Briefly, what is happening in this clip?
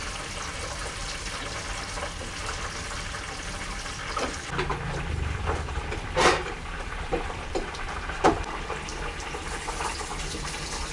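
A steady hiss with a few scattered clicks and knocks of kitchen work.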